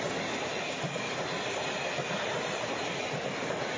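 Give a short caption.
Two ex-JR 205-series electric commuter trains passing close by, one after the other.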